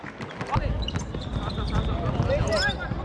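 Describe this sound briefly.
Basketball dribbled and bouncing on an outdoor hard court, with many short sharp bounces, under players and spectators calling out and talking.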